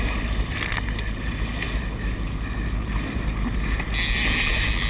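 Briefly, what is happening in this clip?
Evinrude outboard motor running steadily with a low rumble as the boat trolls, with water splashing against the hull in short bursts now and then.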